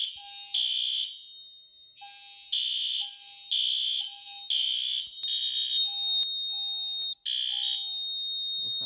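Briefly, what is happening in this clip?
Fire alarm horns sound after a Pyrotronics MS-5 manual pull station is pulled.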